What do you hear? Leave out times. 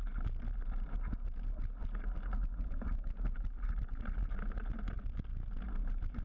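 Trek Remedy 9 full-suspension mountain bike descending a dirt trail at speed: a steady rush of wind on the bike-mounted camera's microphone, with constant rattling and knocking from the bike and tyres over the rough ground.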